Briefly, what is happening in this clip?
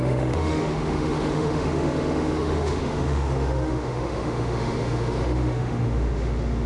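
A 2020 Shelby GT500's supercharged V8 running hard with its rear tyres spinning and smoking in a burnout.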